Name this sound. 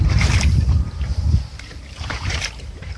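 water on hull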